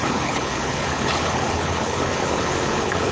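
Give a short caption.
Steady outdoor background hiss with a low hum under it, broken by a few sharp clicks.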